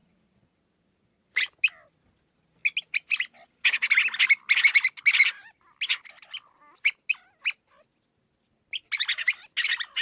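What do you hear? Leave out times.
Mouse squeaking.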